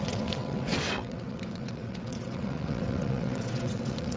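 Crunching and chewing a Butterfinger candy bar close to the microphone: scattered crisp crackles, with a sharper, louder crunch about a second in. A steady low hum runs underneath.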